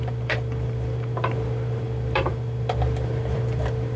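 About five light, scattered clicks and taps as AA batteries are pried out of the spring contacts of a blood pressure monitor's battery compartment and set down on a tabletop.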